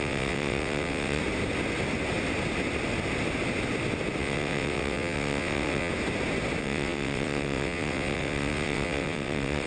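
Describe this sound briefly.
Helicopter in flight: a steady, unbroken rush of engine, rotor and airflow noise.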